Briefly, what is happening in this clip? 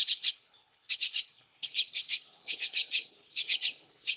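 Young myna chick giving harsh begging calls for food.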